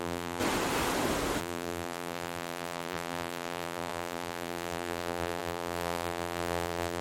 In the beach, Sound of the waves
Zoom H6 MS+ Rode NT4